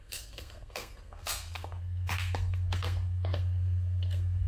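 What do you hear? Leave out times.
Clear plastic packaging crackling and snapping in a string of sharp clicks as it is peeled off and handled around an iPhone box.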